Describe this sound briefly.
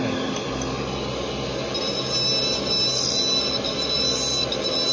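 Dental lab handpiece spinning a bur, a steady high whine with grinding as it cuts down the stone teeth of a dental model.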